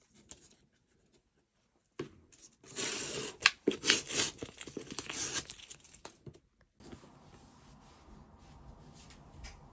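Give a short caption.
Utility knife slicing through packing tape on a cardboard box, in a run of irregular scraping, tearing strokes.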